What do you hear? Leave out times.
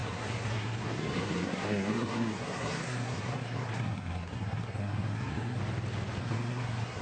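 Off-road quad bike engines running and revving in rising and falling pitch as they ford a rocky stream, over the rush of the river water.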